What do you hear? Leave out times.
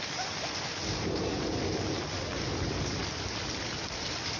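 Heavy rain falling steadily on leaves and wet, puddled ground.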